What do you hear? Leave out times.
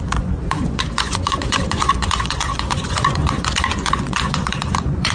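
Metal spoon stirring a crumbly, failed slime mixture in a glass bowl.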